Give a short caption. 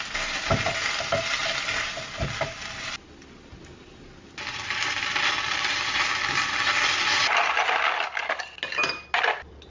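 Bacon, tofu, zucchini and onion sizzling in a frying pan in several stretches, with clinks and scrapes of a utensil against the pan.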